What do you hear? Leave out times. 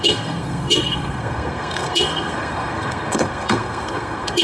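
A car's horn chirping short beeps again and again as the doors are locked and relocked with the remote key fob: about eight chirps at uneven intervals, with a couple of sharp clicks between them.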